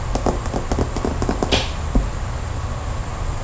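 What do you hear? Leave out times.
Siberian kittens playing on a hard floor around a wire pen.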